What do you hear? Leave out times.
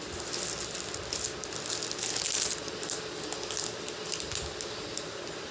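Silver jewellery set being handled.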